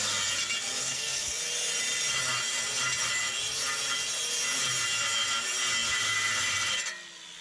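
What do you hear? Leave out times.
Corded power tool running steadily as it cuts into the metal rib of an RV entry step.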